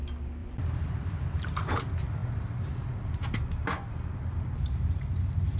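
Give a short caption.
Dog stepping on a wooden doorbell foot pedal.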